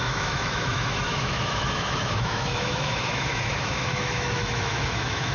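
Steady rushing of airflow over the canopy inside the cockpit of an Arcus M glider in flight. A faint steady tone runs through it, rising slightly about two and a half seconds in and settling back.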